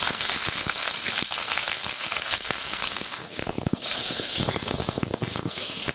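Chopped capsicum and onion frying in hot oil in a kadai, giving a loud, dense crackling sizzle as they are stirred with a metal spatula.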